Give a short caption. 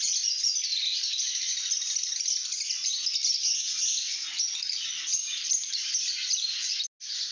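A flock of lovebirds chirping and chattering constantly, many high, shrill calls overlapping, with a faint steady hum underneath.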